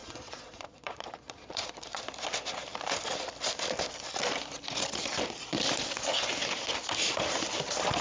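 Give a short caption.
Cardboard and clear plastic packaging of a Pokémon card collection box being handled and opened: repeated rustling, crinkling and small clicks as the flaps are worked and the plastic tray is pulled out.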